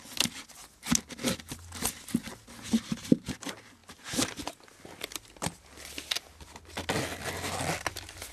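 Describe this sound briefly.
Close-miked handling of vintage camera gear: scattered sharp clicks and taps.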